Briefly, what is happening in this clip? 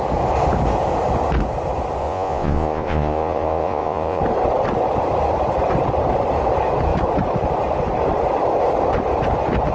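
Passenger train running along the track, heard from on board: a steady rumble and hiss of the wheels on the rails, with scattered small clicks.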